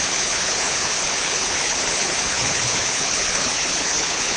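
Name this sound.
rain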